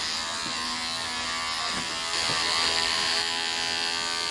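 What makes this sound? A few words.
hair clippers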